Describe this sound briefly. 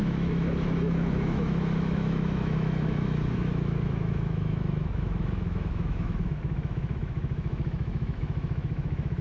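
Motorcycle engine running steadily at cruising speed, heard from on the bike.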